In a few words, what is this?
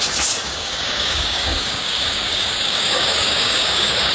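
rushing water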